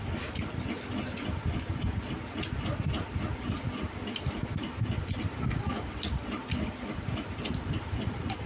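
Fork and spoon clicking and scraping against a plate and a steel bowl while noodles are eaten, in irregular light clicks and knocks, with chewing sounds.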